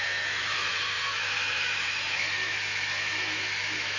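Electric toothbrush running in the mouth during brushing, a steady, unbroken buzz.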